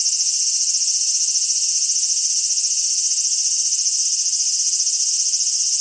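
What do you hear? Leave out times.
Cicadas droning: one steady, high-pitched shrill that does not let up.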